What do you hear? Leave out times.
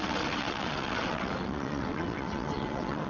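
Steady rushing background noise with no distinct events, rough and uneven in the low end, the kind left by wind on the microphone.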